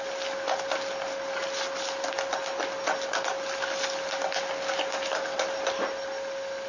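Wire whisk clicking and scraping against a glass mixing bowl while stirring batter, an irregular run of light clicks that stops about five and a half seconds in. A faint steady hum runs underneath.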